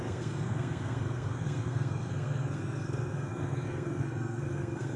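Steady low rumble with a faint hum, unchanging throughout.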